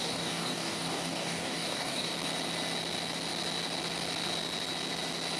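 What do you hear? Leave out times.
Cabin noise of a CH-146 Griffon twin-turboshaft helicopter in steady flight: a constant high turbine whine over a low rotor and gearbox drone and rushing airflow, unchanging throughout.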